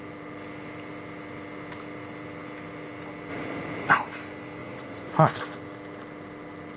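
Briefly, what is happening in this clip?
Steady electrical hum made of several fixed tones.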